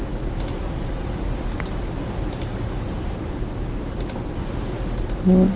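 Light computer-mouse clicks, a few single and several in quick pairs, spaced about a second apart. Near the end a short hummed voice sound is heard.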